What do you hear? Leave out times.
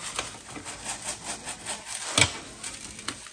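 Garlic pepper seasoning shaken onto a raw beef roast, the granules pattering faintly and irregularly on the meat and on the wire rack and sheet pan below, with hands handling and turning the roast.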